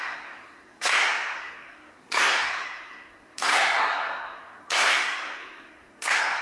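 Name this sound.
percussion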